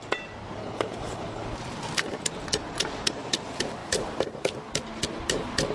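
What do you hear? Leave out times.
Blade chopping at coconuts.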